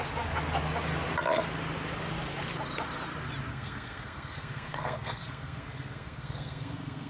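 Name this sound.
motor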